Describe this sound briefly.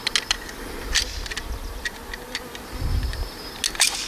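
A few short, sharp clicks of metal and plastic as a stainless Walther PPK/S pistol and its magazine are handled between strings of fire.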